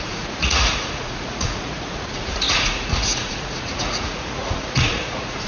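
Irregular slaps and thuds of punches and kicks landing on padded gloves and shin guards in sparring, about six hits in all. The sharpest come about half a second in and about five seconds in.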